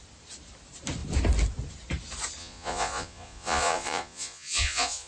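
Rummaging: irregular rustling and knocking as things are shifted about in a search, with a heavier low thump about one and a half seconds in.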